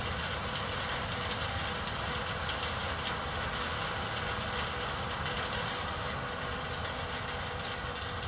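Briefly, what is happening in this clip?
John Deere combine harvesting corn, running steadily under load: a low rumble with a steady whine over it, growing slightly louder as the machine comes closer.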